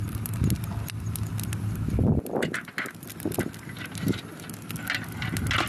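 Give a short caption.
Small wood fire crackling with many sharp ticks, while the metal handles of two mess tins clink and knock as they are hung on a wooden stick over the flames.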